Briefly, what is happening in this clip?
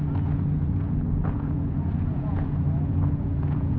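A steady low engine drone runs throughout, with brief high calls and clicks scattered over it.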